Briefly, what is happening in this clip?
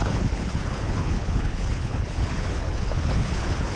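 Rushing whitewater of a river rapid all around the canoe, with a heavy low rumble of wind buffeting the microphone.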